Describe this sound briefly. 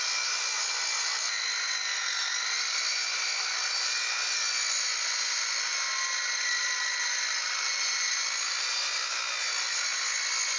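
Circular saw ripping lengthwise through a freshly milled bitternut hickory slab, running at a steady high whine under load.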